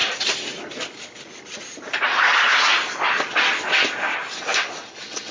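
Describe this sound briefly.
Steel wool rubbed by hand along the edges of a thin titanium windscreen panel in a series of scratchy strokes.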